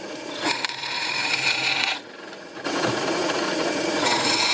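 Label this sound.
drill press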